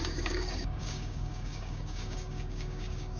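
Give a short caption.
Tap water running onto raw chicken pieces in a plastic colander in a steel sink as hands rinse them.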